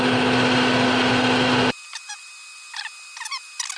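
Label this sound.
wire handling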